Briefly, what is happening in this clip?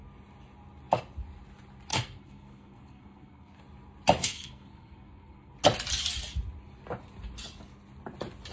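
Stiletto heels clicking on a tile floor and crushing small toy cars: irregular sharp cracks and clatters of plastic breaking and small pieces scattering, with a few louder snaps.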